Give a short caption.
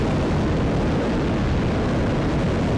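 RS-25 liquid-hydrogen/liquid-oxygen rocket engine firing in a ground hot-fire test: a loud, steady rushing exhaust noise that holds unchanged throughout.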